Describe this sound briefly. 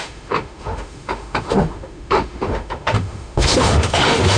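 Metal bench plane taking repeated shaving strokes along a wooden board, a rasping, scraping sound.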